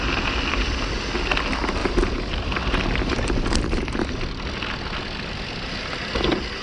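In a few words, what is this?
wind noise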